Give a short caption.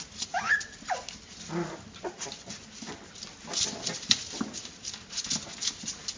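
Five-week-old Coton de Tulear puppies at play.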